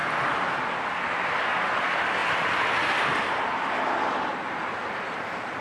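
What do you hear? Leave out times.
Road traffic passing close by: tyre and engine noise from vehicles swells and fades.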